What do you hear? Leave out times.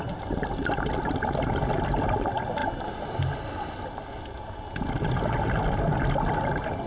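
Scuba breathing heard underwater.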